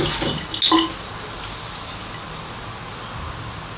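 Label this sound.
straight razor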